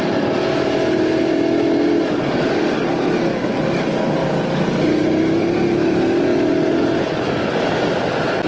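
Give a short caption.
Aveta Ranger Cub Cross 115's 115cc single-cylinder engine under way.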